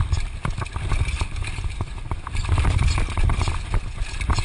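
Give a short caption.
Downhill mountain bike ridden fast down a rocky dirt trail: wind buffeting the GoPro's microphone, tyres rolling over dirt and stones, and the bike rattling and clacking over the bumps. It comes in rougher, louder surges now and then.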